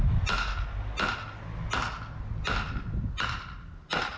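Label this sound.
hammer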